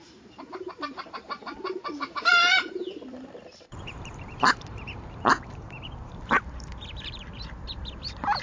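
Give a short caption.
Chickens clucking low.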